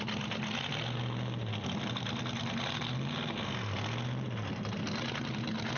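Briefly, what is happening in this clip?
400 cubic-inch stroker Chevrolet small-block V8 idling through a side exhaust, a steady, loud running sound with no big revs.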